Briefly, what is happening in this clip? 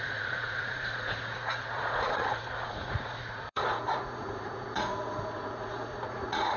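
Kitchen work over a steady low hum: a knife knocking and scraping as a large fish is cleaned and cut in a stainless-steel sink.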